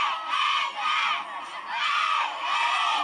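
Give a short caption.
Junior cheerleading squad shouting a competition chant in unison, the words coming in short, steady rhythmic pulses. It is played back through a laptop's speakers and sounds thin, with no low end.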